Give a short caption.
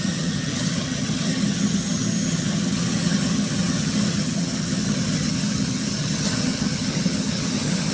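Large diesel engine running steadily with a constant low drone.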